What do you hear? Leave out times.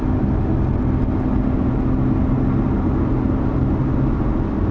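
2020 Lotus Evora GT's supercharged 3.5-litre V6 running at a steady cruise with road noise, a constant engine hum holding one pitch.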